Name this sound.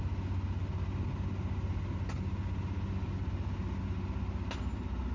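truck engine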